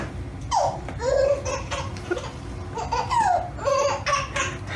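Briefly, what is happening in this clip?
A baby laughing in short repeated bursts of giggles.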